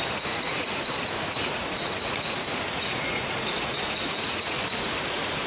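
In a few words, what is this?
chirping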